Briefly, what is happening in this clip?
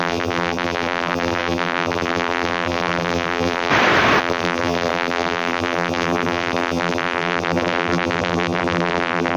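Fast river floodwater churning and surging: a steady rush of water.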